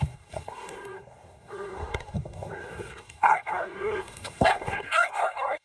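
Car alarm sounding through the horn in repeated short honks of one steady pitch. From about three and a half seconds in, louder cries that slide up and down in pitch sound over the honks, and all of it cuts off abruptly a second before the end.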